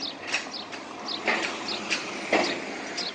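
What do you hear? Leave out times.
Street traffic with Nova Bus LFS articulated city buses pulling past at close range.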